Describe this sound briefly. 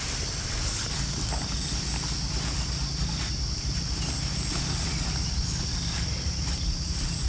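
Outdoor ambience with a steady, high-pitched insect drone.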